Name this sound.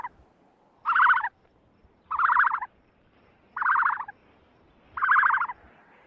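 dog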